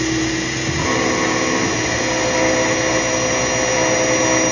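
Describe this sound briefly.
Spindle motor of a homemade CNC milling machine running steadily with a high whine as its bit engraves a copper-clad circuit board.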